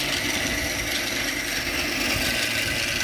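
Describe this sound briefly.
Wood lathe running with a steady hum while a hand-held turning chisel cuts a spinning wooden masher blank, a rasping, scraping noise of shavings peeling off. The cutting comes and goes as the tool is eased off and set again.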